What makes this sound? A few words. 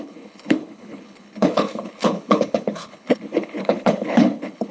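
plastic parts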